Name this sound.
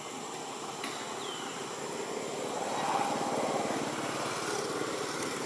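vehicle engine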